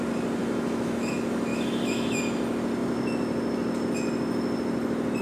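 Chalk writing on a blackboard, giving short high squeaks several times over a steady low hum.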